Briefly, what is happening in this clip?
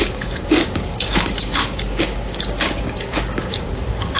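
A person biting and chewing a stick of hard clear ice coated in matcha powder: runs of sharp crunches, several in quick succession, with short pauses between bites.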